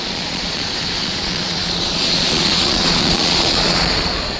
Sound effects > Vehicles
tampere bus1
bus passing by near Tampere city center